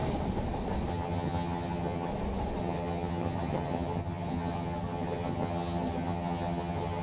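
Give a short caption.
Mandavi Express passenger train running on the Konkan Railway, heard from aboard: a loud, steady rumble of wheels on the rails with a steady low hum.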